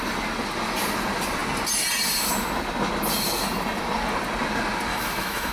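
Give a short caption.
Norfolk Southern freight train of tank cars rolling past at speed: a steady rumble of wheels on rail, with short high-pitched wheel screeches breaking through several times.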